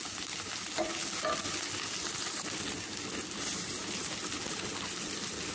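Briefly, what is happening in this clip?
Sliced shallots, garlic and green chillies sizzling steadily in hot oil in a nonstick frying pan, stirred with a wooden slotted spatula that knocks and scrapes against the pan now and then.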